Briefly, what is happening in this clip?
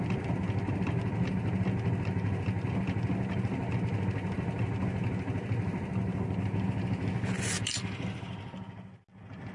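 18 horsepower Duromax 440 engine on a repowered Farmall H running steadily under load, driving a bush hog rotary cutter through pasture grass.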